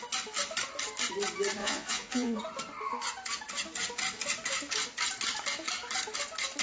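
Wire whisk beating eggs in a stainless steel bowl, its wires clicking against the metal in a fast, even rhythm of about five strokes a second.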